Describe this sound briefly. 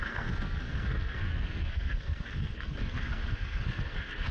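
Mountain bike riding fast over dirt singletrack, heard from a handlebar-mounted camera: steady wind rumble on the microphone, tyres rolling over loose dirt and gravel, and frequent knocks and rattles from the bike over bumps.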